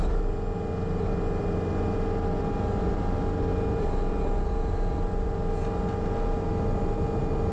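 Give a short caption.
Tracked skid loader's diesel engine running steadily under load, with a steady high tone over the engine's drone, as the machine spreads and smooths dirt.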